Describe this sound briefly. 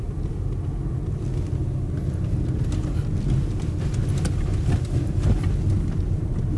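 Car driving along a village road, heard from inside the cabin: a steady low rumble of engine and tyres, with scattered light knocks and rattles.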